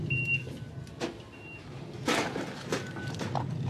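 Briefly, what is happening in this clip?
A pair of black Crocs clogs on a hanger being pulled off a store shelf and handled.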